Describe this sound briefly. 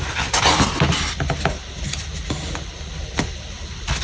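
Pages of a hardcover photo book being turned by hand.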